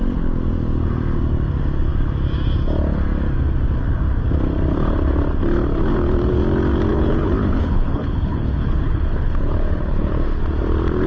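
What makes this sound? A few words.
dirt bike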